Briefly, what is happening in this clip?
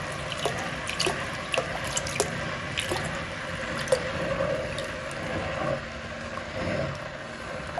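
Thin stream of wheat milk pouring into hot sugar syrup in an enamelled cast-iron Le Creuset pot while a wooden spoon stirs it: faint liquid trickling and splashing, with small scattered ticks.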